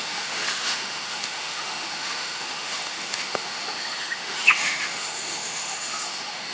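Outdoor ambience: insects keep up a faint, steady high-pitched buzz. About two-thirds of the way in comes one short, sharp high call, the loudest sound, followed by a rapid high ticking trill lasting about a second.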